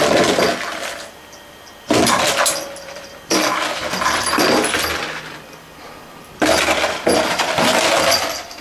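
Clear plastic food carton with a few dry cat kibbles inside, rattling and clattering as a cat bats it and pushes it across a carpet. It comes in repeated bursts of a second or two, with short pauses between.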